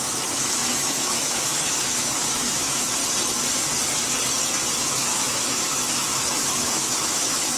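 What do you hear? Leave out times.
Bathtub tap running steadily as a soapy dog is washed and rinsed in the tub.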